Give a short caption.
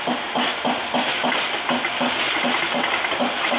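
Post-bed industrial sewing machine stitching a leather boot upper.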